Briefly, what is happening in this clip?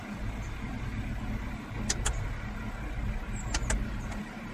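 Tractor engine running steadily, heard from inside the cab as a low drone, with a few short, sharp clicks scattered through it.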